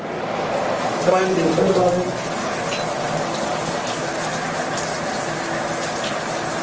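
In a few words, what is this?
shower spray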